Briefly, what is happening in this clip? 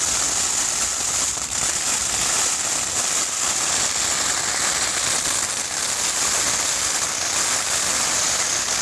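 Heavy rain falling steadily on a Zpacks Duplex tent's Dyneema fly, heard from inside the tent.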